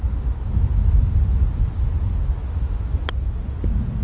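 Wind buffeting the microphone in a steady low rumble, with one sharp click about three seconds in: a six iron striking a golf ball off a sandy lie for a low chip.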